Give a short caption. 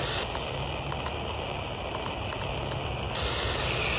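Steady radio static hissing from a Radio Shack scanner's speaker while it is tuned across the 27 MHz band with no signal coming in, with a few faint clicks of its keypad being pressed.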